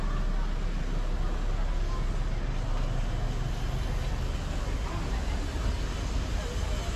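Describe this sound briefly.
Busy city street ambience: a crowd of passers-by talking, with a steady low rumble of traffic.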